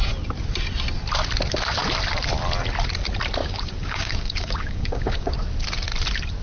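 Clicks, knocks and rattles of a rod and reel being handled in a fishing kayak, over a steady low rumble, with a short hiss about five and a half seconds in.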